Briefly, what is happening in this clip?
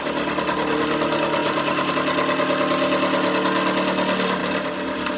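Milling machine cutting a half-lap into square bar stock with a 1-inch end mill. It starts as a low steady hum.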